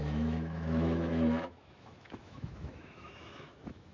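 Old wooden plank door creaking open on its hinges: a loud, low, steady-pitched groan lasting under two seconds, then a few faint knocks and scuffs.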